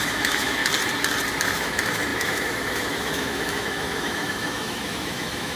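Baumfolder 1320-H continuous-feed buckle folder running while it folds parchment paper: a steady mechanical hum with a high whine, and irregular clicks over the first two seconds or so.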